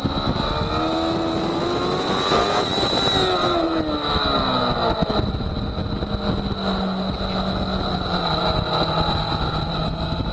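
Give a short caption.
Sport motorcycle engine heard from a camera mounted on the bike at speed on a race track.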